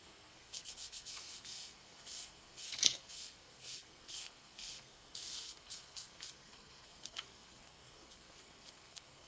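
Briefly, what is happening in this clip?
A baby wipe loaded with Derwent Inktense blue pencil being rubbed over a paper journal page: a steady scrubbing hiss.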